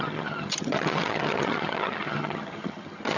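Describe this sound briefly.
Aerial fireworks shells bursting overhead.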